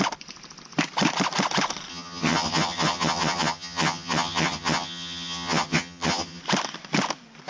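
Airsoft rifle firing in rapid strings of sharp shots, several a second, with short pauses between the strings.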